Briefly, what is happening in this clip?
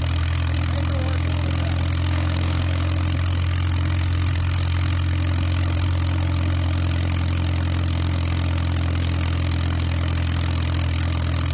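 McCormick-Deering Super M tractor's four-cylinder gasoline engine running steadily at road speed while towing a heavy pickup truck, a deep, even drone from the open exhaust stack.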